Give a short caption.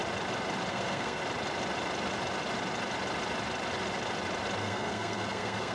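Diesel freight locomotive approaching from a distance.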